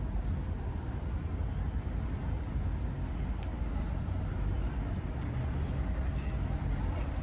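Street ambience: steady rumble of passing car traffic, with voices in the background.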